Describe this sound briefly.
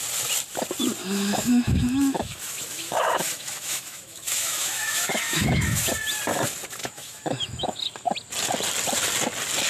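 A mother hen clucking and newly hatched chicks peeping in short high calls, among many sharp knocks and rattles of wooden coop slats handled close by.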